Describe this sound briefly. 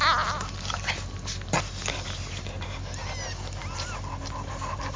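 Newborn French bulldog puppies whimpering.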